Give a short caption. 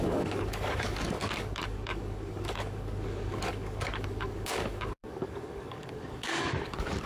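Working LEGO L96A1 model sniper rifle being cocked and fired by hand: a stream of plastic LEGO clicks and clacks from its mechanism.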